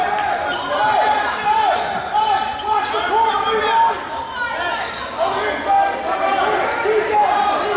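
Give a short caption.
Basketball game in a school gym: overlapping, indistinct voices of players and spectators echoing in the hall, with a basketball bouncing on the hardwood floor.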